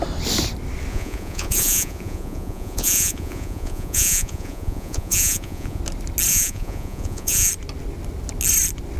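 Rough rubbing swishes about once a second: a fleece sleeve brushing across the chest-mounted camera's microphone as the arm works a fishing rod and reel, over a steady low rumble.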